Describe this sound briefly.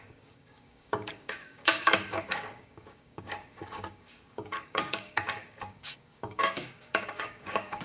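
Small adjustable wrench tightening a brass pressure relief valve into a steel compressor tank.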